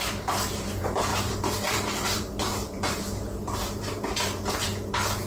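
Irregular light taps and rustles of hands working chicken pieces in a pan, coating them with mustard so the seasoning sticks, over a steady low hum.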